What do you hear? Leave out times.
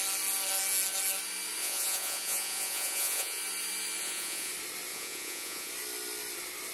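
Handheld rotary tool running at high speed with a sanding drum pressed against small steel pump parts, a nut and a washer: a steady motor whine under gritty sanding.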